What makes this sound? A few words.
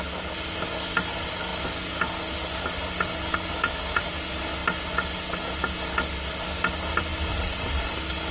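ticking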